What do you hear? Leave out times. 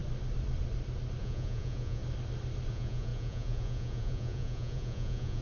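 A steady low mechanical hum with no distinct knocks or clicks.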